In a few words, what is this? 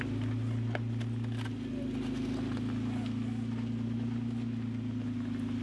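jeep engine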